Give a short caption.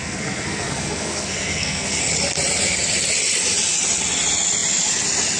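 Car engine running steadily.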